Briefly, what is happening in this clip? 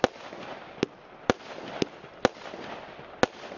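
Piromax PXB3935 200-shot, 20 mm consumer firework battery (category F3) firing.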